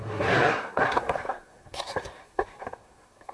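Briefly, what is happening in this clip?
Handling noise as the camera and the cardboard boxes and cards on the table are moved.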